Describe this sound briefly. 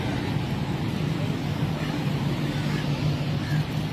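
Steady road traffic noise: vehicle engines and tyres on the road, with a constant low hum underneath.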